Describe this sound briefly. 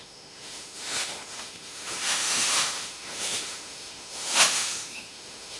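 Irregular rustling and scuffing in the tree.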